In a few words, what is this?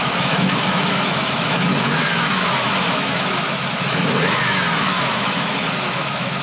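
car engine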